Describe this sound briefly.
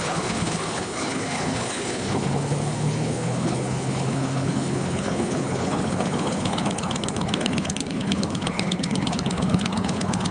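Motorcycle engines running among city street traffic.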